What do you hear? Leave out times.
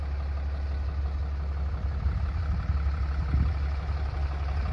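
2008 Sterling Bullet 5500 dump truck's 6.7L Cummins inline-six diesel idling steadily, with a few short louder rushes now and then.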